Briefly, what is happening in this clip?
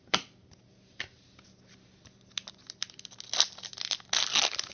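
Foil wrapper of an Upper Deck Trilogy hockey card pack being torn open and crinkled.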